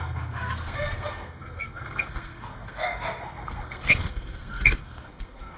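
Chickens clucking in the background, with a low hum that fades out in the first couple of seconds. Two sharp clicks, each with a short high chirp, come about four and five seconds in.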